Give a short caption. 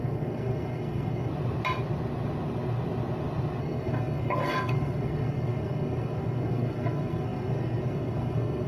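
A plastic spatula knocking and scraping against a frying pan and a ceramic plate as cooked chicken pieces are served out.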